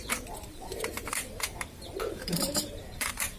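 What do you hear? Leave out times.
Scattered sharp plastic clicks and taps as white modular switches are handled and pressed into the cut-outs of a PVC switchboard sheet.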